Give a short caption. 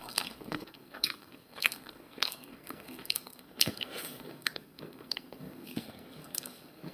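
Close-miked chewing and biting on mutton curry and rice.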